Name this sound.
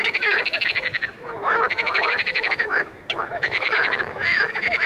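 frog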